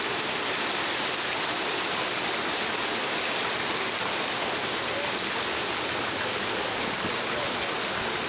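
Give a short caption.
A steady, even rushing hiss with no rhythm or pitch, like running water.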